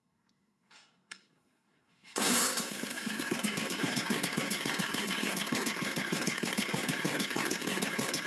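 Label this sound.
small engine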